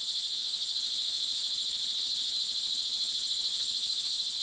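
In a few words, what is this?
crickets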